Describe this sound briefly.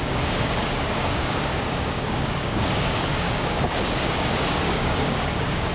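A Chao Phraya express boat's engine running steadily under the rush of wind on the microphone and water along the hull.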